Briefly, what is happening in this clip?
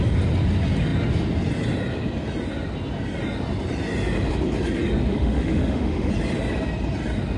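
CSX freight train cars rolling past close by: a steady rumble of steel wheels on rail, with repeated clacking over rail joints and a wavering high-pitched wheel squeal.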